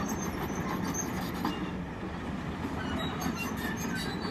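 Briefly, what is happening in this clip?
Volvo EC380DL crawler excavator travelling, its steel tracks clanking and squealing over its engine's running.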